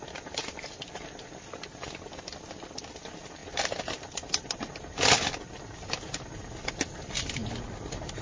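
Plastic seasoning sachets crinkling and rustling as they are squeezed out over a pot and put down, with scattered small clicks. There are two louder rustles about three and a half and five seconds in.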